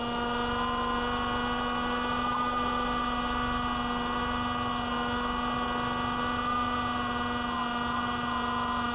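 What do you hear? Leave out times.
The Hubsan Spy Hawk FPV plane's electric motor and propeller whining steadily in flight, heard close up from its onboard camera.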